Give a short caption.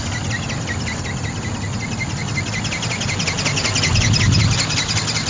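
Electric flapping-wing model ornithopter flying overhead, its small brushless motor and plastic reduction gearbox buzzing as they drive the wings.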